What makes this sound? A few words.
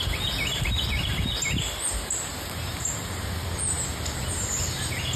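bird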